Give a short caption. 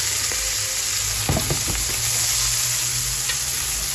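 Pieces of hare meat sizzling with a steady hiss as they brown in a hot frying pan.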